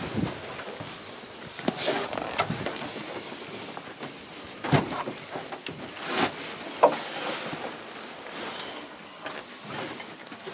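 Rubber boots shuffling and knocking on the wooden floorboards of a hunting-tower hide, mixed with rustling clothing and gear, with a few sharper knocks.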